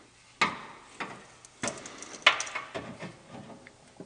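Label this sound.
radiator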